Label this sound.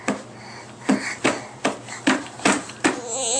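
baby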